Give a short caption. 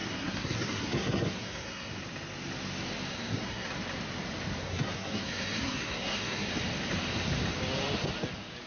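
Motor vehicle running on the road, heard from inside the cabin: a steady low engine hum under a hiss of tyres and wind.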